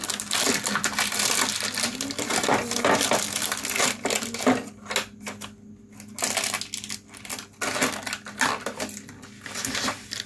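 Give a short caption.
Clear plastic wrapping crinkling and rustling in irregular crackles as it is handled on a plastic pencil box.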